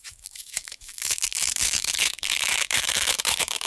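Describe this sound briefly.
Hook-and-loop (Velcro) circles being peeled apart close to the microphone, giving crisp, crunchy rips.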